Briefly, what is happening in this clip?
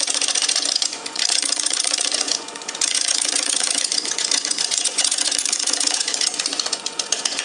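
A turning tool cutting a spinning wooden bowl blank on a woodturning lathe: a loud, continuous hissing scrape as shavings come off. It is broken by a longer pause and several brief ones when the tool leaves the wood, and in those gaps the lathe's steady motor hum comes through.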